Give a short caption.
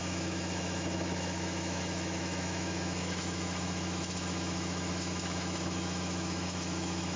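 Freshly overhauled Detroit Diesel Series 60 inline-six diesel genset engine running at a steady speed.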